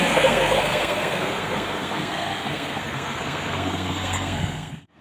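Truck passing close by on an uphill road, its engine and tyre noise loud at first and then fading, followed by a steady low engine hum from a car driving up behind it. The sound cuts off suddenly near the end.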